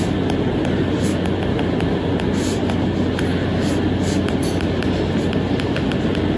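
Stylus tip tapping and sliding on an iPad's glass screen while handwriting: frequent small taps and clicks over a steady low hum.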